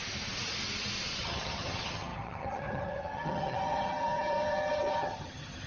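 Hogwarts Express locomotive letting off a loud burst of steam hiss for about two and a half seconds, then sounding a chord steam whistle of several notes held for about three seconds before it cuts off.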